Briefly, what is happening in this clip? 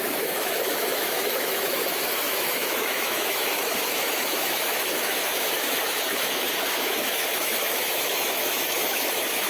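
Small rocky stream running steadily, water spilling around a boulder in a shallow riffle.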